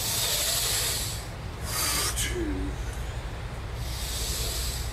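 A man breathing hard while doing squats: three long, hissing exhales about two seconds apart, over a steady low rumble.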